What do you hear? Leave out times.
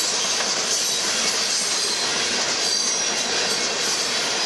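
Union Pacific mixed freight train rolling past close by: a loud, steady rumble and rattle of boxcar wheels on the rails, with faint high wheel squeal.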